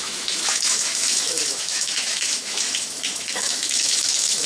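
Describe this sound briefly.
Water from a hose spraying and splashing onto an Asian elephant's hide during its bath.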